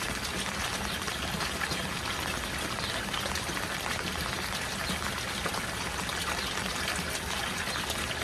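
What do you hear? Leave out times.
Rain falling on a koi pond, heard as a steady hiss of many small drops hitting the water, with water pouring into the pond from an inlet spout.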